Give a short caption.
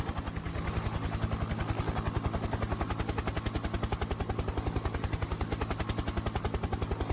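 Helicopter rotor sound: a steady, rapid, even chop of the main rotor blades over a low drone.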